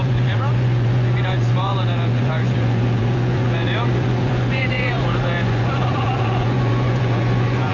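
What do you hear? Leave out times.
Aircraft engine droning steadily, heard from inside the cabin.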